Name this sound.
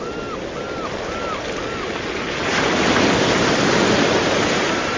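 waves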